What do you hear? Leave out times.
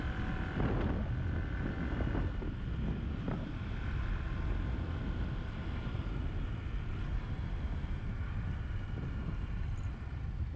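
Motorcycle engine running steadily while riding, under heavy wind rumble on the microphone that swells briefly a few times.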